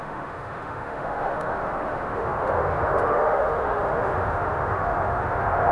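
Jet airliner engines running: a steady rumble and hiss that grows louder one and a half to two and a half seconds in.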